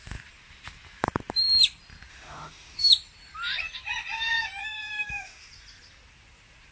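A rooster crowing: one drawn-out crow of about two seconds that rises, holds and falls away, about halfway through. It comes after two short high whistle notes, each dropping at the end, and a few sharp thumps near the start.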